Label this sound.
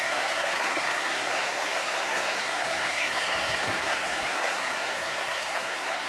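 stream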